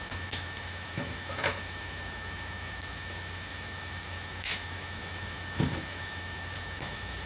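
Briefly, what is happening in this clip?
K'nex plastic rods and connectors clicking as they are handled and snapped together by hand: scattered sharp clicks.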